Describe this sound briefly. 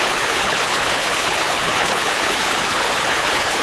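Shallow, fast river water rushing and splashing over stones in a steady, continuous wash.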